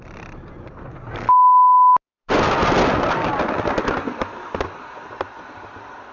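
Dashcam road noise, then a loud steady one-pitch bleep tone about one and a half seconds in, lasting under a second. After a moment's silence comes a sudden loud vehicle crash with clattering and scraping, dying away over about two seconds, with two sharp knocks after it.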